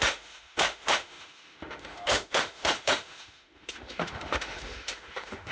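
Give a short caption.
Glock pistol fired in quick pairs.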